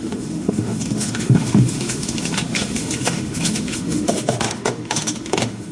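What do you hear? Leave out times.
Long wooden chopsticks clicking and scraping against a glass mixing bowl as egg, cheese and leftover okonomiyaki batter are stirred.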